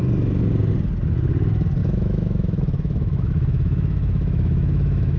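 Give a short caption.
Triumph motorcycle engine idling steadily while stopped.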